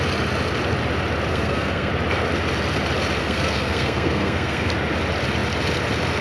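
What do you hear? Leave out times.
Steady low rumble of a ship's engines with churning, rushing water and wind on the microphone.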